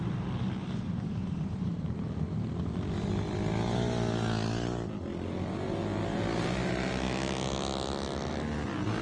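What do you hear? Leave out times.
Several vintage dirt-track racing motorcycles running flat out around an oval, engines rising and falling in pitch as they accelerate out of the turns and back off into them.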